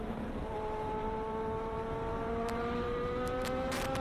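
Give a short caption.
Kawasaki Z900's 948 cc inline-four running hard at highway speed, about 150–160 km/h, over a rush of wind.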